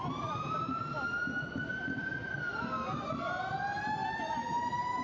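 Fire engine sirens winding up: one rises sharply at the start and keeps climbing slowly, and a second joins about two and a half seconds in, rising in pitch as the first falls away, over a steady crowd murmur.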